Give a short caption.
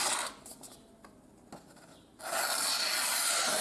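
Blade of a Gocomma folding knife slicing through a sheet of paper in three strokes, each a short scraping hiss, the last one the longest. It is an edge test, and the blade cuts cleanly: sharp out of the box.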